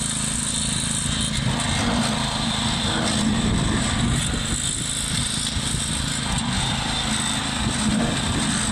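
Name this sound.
small engine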